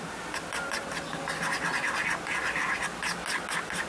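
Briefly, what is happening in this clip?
A small utensil scraping and clicking against a miniature bowl while stirring a wet mix of mashed banana, sugar and egg.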